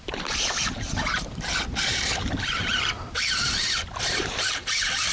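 Hooked redfish splashing at the water's surface beside the kayak in repeated bursts, over low wind rumble on the microphone.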